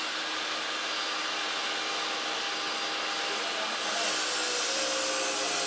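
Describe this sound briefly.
Handheld power tool running continuously on metal: a steady rasping hiss with a motor whine that shifts in pitch as the load changes. It starts abruptly.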